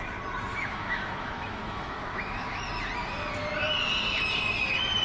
Savaanstraat, Gent, België - Sint-Barbaracollege
Children playing in the rain
Gent, Belgium